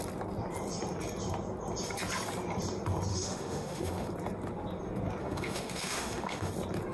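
Diced onion pieces pattering onto rolled-out dough as they are scattered by hand from a plate, with fingers scraping the plate: irregular soft clicks and taps.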